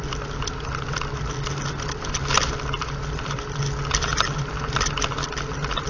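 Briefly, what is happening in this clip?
Off-road vehicle engine running steadily while riding a bumpy dirt trail, with a constant clatter of small knocks and rattles.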